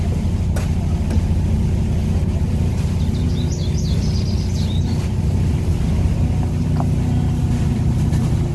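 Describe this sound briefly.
A vehicle engine idling steadily with a low, even hum.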